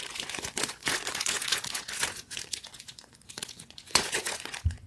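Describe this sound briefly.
Clear plastic wrapping crinkling and rustling in stretches as it is pulled off a small plastic blower fan by hand.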